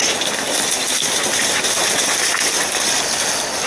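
Puppies' paws pattering along a muddy path through grass, with a few brief ticks.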